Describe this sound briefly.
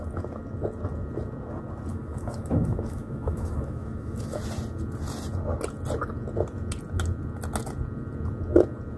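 A person biting and chewing crispy fried chicken.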